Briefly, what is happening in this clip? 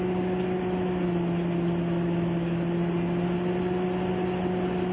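Sakpattana KM-D No.2 combine harvester running steadily while cutting lodged rice: its 220 hp turbo diesel engine and threshing machinery give a loud, even drone that dips slightly in pitch a few times as the load changes.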